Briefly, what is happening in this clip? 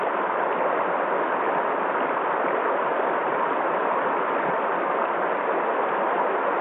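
Shallow rocky stream rushing over stones in small rapids: a steady, unbroken rush of water.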